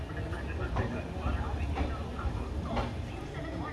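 LHB passenger coach rolling slowly on the track, a steady low rumble with a wheel knock over the rail joints about once a second. Voices are heard alongside.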